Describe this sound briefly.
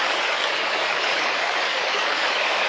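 Whitewater River running over shallow rapids: a steady, even rush of flowing water.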